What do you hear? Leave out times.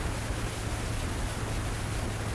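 Steady wind noise rushing over the microphone at road speed, with the low drone of a Harley-Davidson V-twin motorcycle engine underneath.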